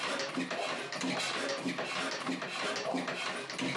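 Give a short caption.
1907 Blackstone 3hp hot bulb oil engine running.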